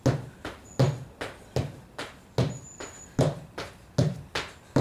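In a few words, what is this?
footsteps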